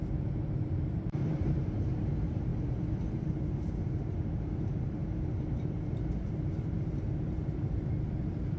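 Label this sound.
aircraft cabin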